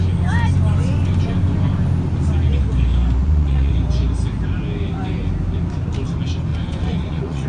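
City bus running along a street, heard from inside the cabin: a steady low engine and road rumble that eases a little about two and a half seconds in, with passengers' voices faint underneath.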